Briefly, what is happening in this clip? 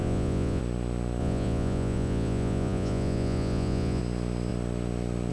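A steady low buzzing hum that does not change in pitch or loudness.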